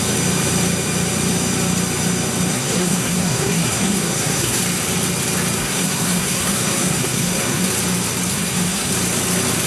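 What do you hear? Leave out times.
Steady electric machinery hum from the running Monarch Series 90 lathe setup, its phase converter and coolant pump, with coolant pouring in a stream onto the carriage and chip pan.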